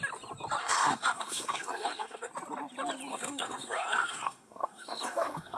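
A flock of young free-range chickens clucking and calling, many short calls overlapping, with one louder call about half a second in.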